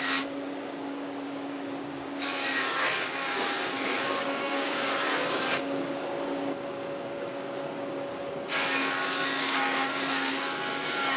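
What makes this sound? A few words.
power tool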